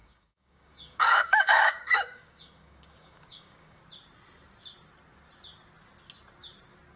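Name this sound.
rooster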